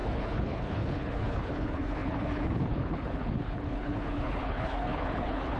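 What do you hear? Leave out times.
Wind buffeting the microphone on the open deck of a ship under way, over a low steady rumble with a faint steady hum.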